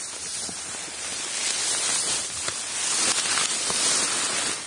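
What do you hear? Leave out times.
Footsteps crunching through thick dry bamboo leaf litter, with leaves and stems rustling and crackling as they brush past.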